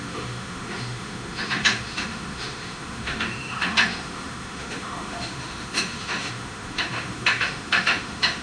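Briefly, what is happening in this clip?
Blue tit at a feeder making irregular short, sharp ticks, some in quick clusters.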